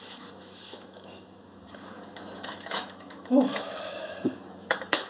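Steel hand-lever paper-log press clinking and clanking as its handles are worked and swung open, with several sharp metal knocks from about halfway in.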